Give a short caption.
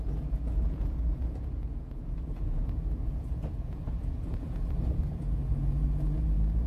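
Chevrolet Chevette's four-cylinder engine running while driving, heard from inside the cabin.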